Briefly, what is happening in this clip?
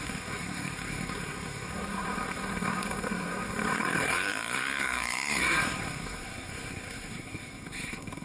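Yamaha YFZ450 quad's single-cylinder four-stroke engine running under way, revving up and down with the throttle.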